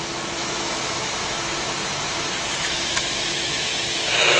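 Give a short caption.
Grundig portable AM radio giving steady static with faint whistles gliding in pitch as it picks up a homemade Tesla coil driver running near 1.25 MHz in the AM band.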